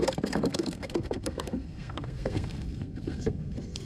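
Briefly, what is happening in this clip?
Handling noise on a plastic fishing kayak.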